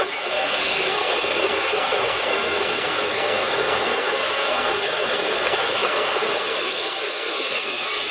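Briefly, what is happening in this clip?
DeWalt abrasive chop saw cutting through rectangular steel tube.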